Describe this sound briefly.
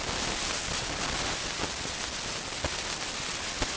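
Steady background hiss, like microphone noise.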